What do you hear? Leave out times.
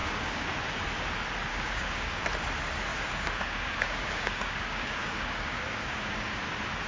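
Steady outdoor background hiss.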